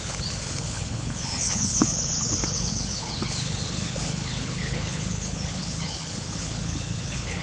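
Outdoor ambience: a steady low hum, with a brief high, rapid trill about one and a half seconds in and a few light clicks.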